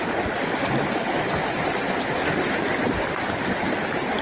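Shallow stream running over rocks, a faint steady rush of water, with a few light clicks about three seconds in.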